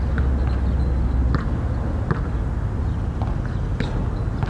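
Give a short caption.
Steady low engine rumble, with scattered light knocks and taps throughout.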